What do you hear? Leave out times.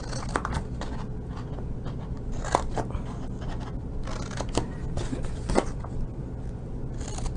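Scissors snipping through cardstock: a series of short, separate cuts at uneven intervals, cutting in the flaps of a scored paper box template.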